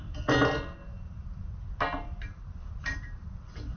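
1-inch square steel tubing knocking against the metal brackets on the log as it is set in place: a loud ringing clank about half a second in, then two lighter clanks about two and three seconds in.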